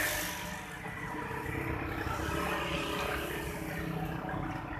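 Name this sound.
vehicle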